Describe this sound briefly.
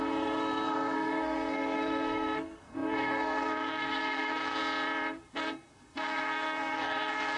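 Diesel locomotive air horn sounding the grade-crossing signal: two long blasts, one short and a final long.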